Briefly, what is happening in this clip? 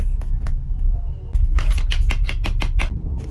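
Plastic snack wrappers and a foil lid being torn open and crinkled by hand, in runs of dense crackling.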